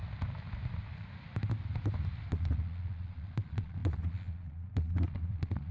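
A fireworks display with aerial shells bursting in quick succession: the overlapping booms blend into a continuous low rumble, and many sharp cracks ring out over it in clusters.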